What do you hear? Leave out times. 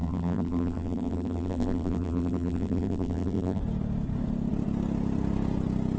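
Racing go-kart engine at full speed, heard from the driver's seat.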